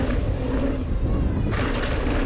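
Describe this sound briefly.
A mountain bike riding fast down a dirt jump trail: wind rushing over the camera microphone and the tyres rolling on packed dirt.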